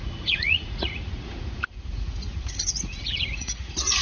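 Small birds chirping with short sweeping calls, then about four seconds in a loud splash as water is poured from a steel bowl into a steel pot.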